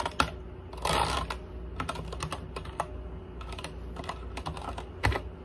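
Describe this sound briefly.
Fast typing on a backlit computer keyboard: a steady, uneven stream of key clicks, over a faint steady hum.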